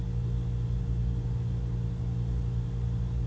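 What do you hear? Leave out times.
Steady low electrical hum with a faint hiss underneath, unchanging throughout: the background noise of the recording setup with no one speaking.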